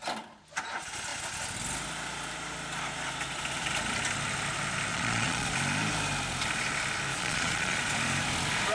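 Lawn mower engine starting: two short bursts, then it catches about half a second in and runs steadily, getting a little louder, its pitch wavering.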